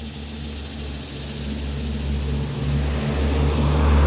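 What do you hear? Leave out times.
A car drives past close by.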